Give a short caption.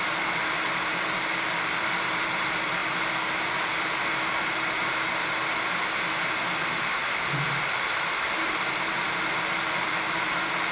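CNC router spindle running while its bit engraves lettering into a grave-marker plate.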